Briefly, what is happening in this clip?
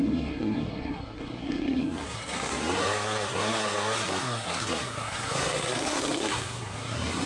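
Husqvarna FE 450 enduro bike's 450 cc single-cylinder four-stroke engine being ridden hard off-road, its note rising and falling as the throttle opens and closes and the rider shifts.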